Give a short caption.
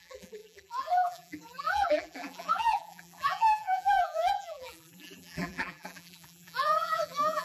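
A person's voice in long, gliding, sung-like notes without clear words, over water splashing in a bathroom sink.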